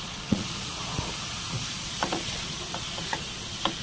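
Chopped vegetables frying in oil in a steel pan, with a steady sizzling hiss. A steel spoon clinks sharply against the pan several times as they are stirred.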